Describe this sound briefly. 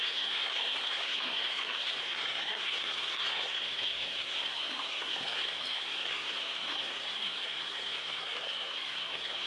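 Steady hiss of rain falling and floodwater running. There is one brief high chirp late on.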